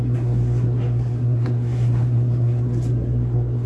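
A steady low hum, like a running appliance or electrical hum, with a few faint soft clicks from handling.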